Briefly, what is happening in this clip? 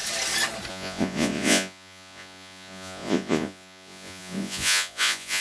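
Plastic spoons and forks clicking and scraping on takeaway food containers as people eat, with a few short bursts of voices.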